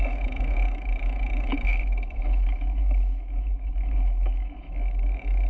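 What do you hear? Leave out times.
Wind buffeting the microphone and tyre noise of a bicycle being ridden, a steady rumble with a few sharp clicks.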